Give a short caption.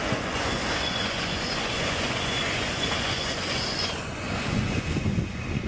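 An EIP Pendolino high-speed electric train passes close at speed.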